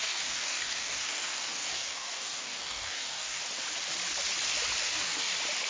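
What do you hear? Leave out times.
Small waterfall cascading over stepped rock ledges.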